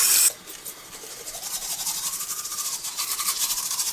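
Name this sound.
toothbrush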